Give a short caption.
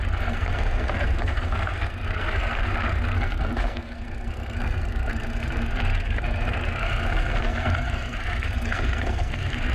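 Drop-bar mountain bike riding over rocky trail: tyres crunching and crackling over gravel and rock, with scattered sharp clicks and rattles and a steady low rumble underneath.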